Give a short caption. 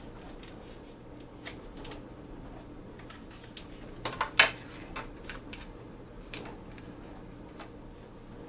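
A low steady hum under scattered light clicks and knocks.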